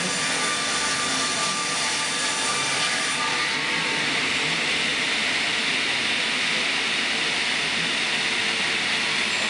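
Twin circular saw blades of a DKP6 double-blade sawmill running and cutting through a squared log on the carriage. The cutting noise is steady and turns harsher and hissier about four seconds in, as the blades bite fully into the wood.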